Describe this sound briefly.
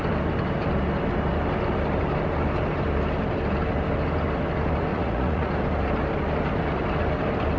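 Inland cargo ship's diesel engine running steadily.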